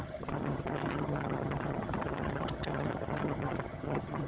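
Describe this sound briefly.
Wind buffeting the microphone of a bike-mounted camera on a road bike at race pace, with tyre and road noise.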